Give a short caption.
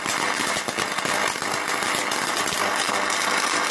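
Shielded metal arc (stick) welding: a 4 mm low-hydrogen LB47 electrode burning on the root pass at 180 A, giving a steady, dense crackle and hiss from the arc. The rod rests lightly in the groove, the short arc length the welder calls correct.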